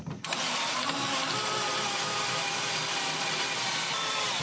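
20V cordless drill boring through the steel side wall of a tractor loader bucket with a larger twist bit, enlarging a pilot hole. It starts about half a second in and runs steadily, the motor and the bit cutting metal, then stops just before the end.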